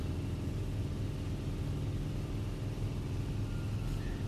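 Steady low hum of room tone, with no other event standing out.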